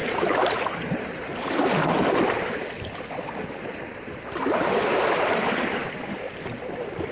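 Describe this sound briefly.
Small sea waves lapping and breaking at the water's edge, washing over fine pebbles and shell grit.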